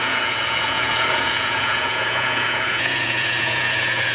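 Baileigh BS250M horizontal band saw running with its coolant on, the bimetal skip-tooth blade cutting through metal stock as the arm feeds down: a steady motor hum under the rasp of the cut. About three seconds in, the pitch of the cutting noise shifts higher.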